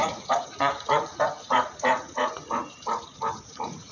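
Cape fur seals squabbling: a rapid string of short, pitched barking calls, about three a second, as a bull and a young seal face off muzzle to muzzle.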